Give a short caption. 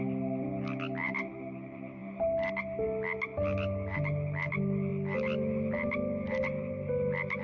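Frog croaking.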